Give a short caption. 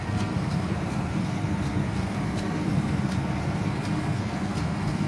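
Tractor engine running steadily while towing a 1982 Vermeer 605 Super F round baler, with the PTO-driven baler running behind it. A regular light clicking from the machinery repeats throughout.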